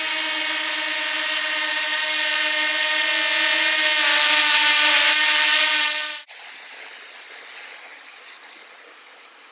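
Small quadcopter drone hovering close by, its propellers giving a steady high whine that grows louder as it nears. About two-thirds of the way in the whine cuts off suddenly as the motors stop.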